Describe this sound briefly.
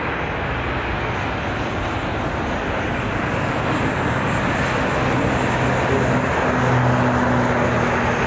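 ATR 72-600 twin-turboprop airliner's engines running as it moves along the runway.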